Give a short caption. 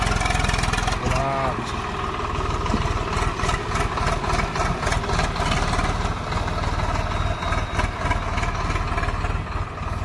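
Swaraj 744 FE tractor's three-cylinder diesel engine running and pulling a heavily loaded trolley.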